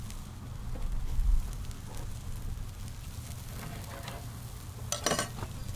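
Thick steak sizzling on a grill over hot coals, a steady crackly hiss with scattered small pops and a short, louder burst of noise about four and a half seconds in.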